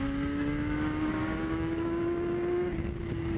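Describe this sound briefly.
Sport motorcycle's engine heard onboard at track speed, its pitch climbing.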